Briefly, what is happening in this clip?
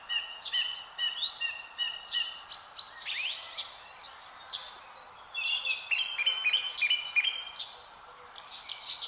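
Several songbirds singing in overlapping short phrases of chirps, trills and rapid repeated notes, over a faint steady background hiss.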